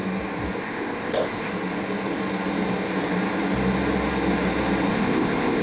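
Stand mixer running at low speed, its wire whisk beating egg whites in a stainless steel bowl while sugar is added gradually. It is a steady hum with one light knock about one and a half seconds in.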